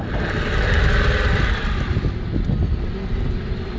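Small outboard motor driving an inflatable dinghy across choppy water, with wind rushing over the microphone. Water hisses along the hull for the first couple of seconds, and a steady motor tone comes through later.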